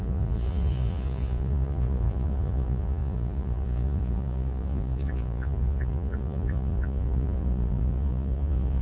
Hyundai I40 1.7 CRDI Fahrt
This is a highway drive with my Hyundai I40 1.7 CRDI getting off the highway stopping at a gass station, getting out of the vehicle and back in. Have fun with it!